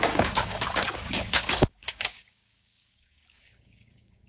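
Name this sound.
water balloon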